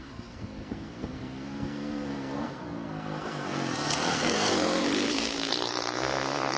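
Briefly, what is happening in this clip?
Rally race engines going past at speed, two passes whose pitch rises as each comes near and falls away. There is wind noise on the microphone.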